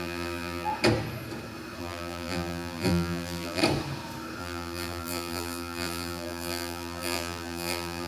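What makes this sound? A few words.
knocks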